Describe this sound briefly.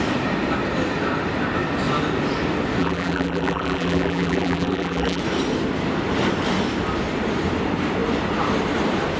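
A freight train of covered steel-coil wagons, hauled by a Class 66 diesel, rolling steadily past close by. It makes a continuous rumble of wheels on rail.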